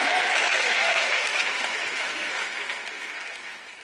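Audience applauding, a dense patter of clapping that dies away gradually to nothing near the end.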